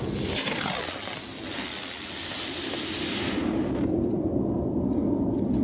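Lesli Night Navigator flying spinner firework hissing loudly as its propellant drives it up into the air, starting about half a second in and stopping suddenly after about three seconds.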